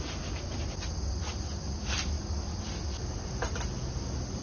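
Steady insect chorus, high-pitched and continuous. A few soft rustles and clicks from a costume and plastic frame being handled break in about one, two and three and a half seconds in.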